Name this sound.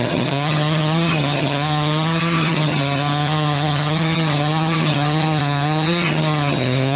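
chainsaw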